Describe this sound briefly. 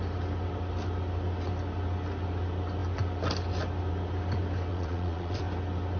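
Small clicks, taps and rustles of food being handled: a sauce sachet squeezed and chopsticks stirring noodles against a paper cup, over a steady low hum.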